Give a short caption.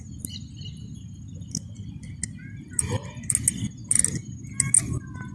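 Rod-and-reel handling sounds while a hooked fish is being played.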